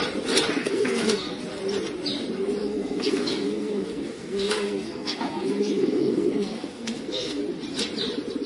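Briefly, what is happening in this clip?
A flock of domestic pigeons cooing together, many low burbling coos overlapping without a break, with scattered sharp clicks throughout.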